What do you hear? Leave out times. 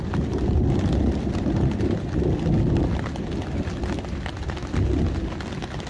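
Thunderstorm.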